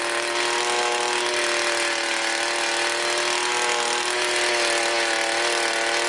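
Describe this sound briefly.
Honda handheld earth auger's 52 cc two-stroke engine running steadily under throttle as the spiral bit bores into soil, its pitch wavering slightly with the load.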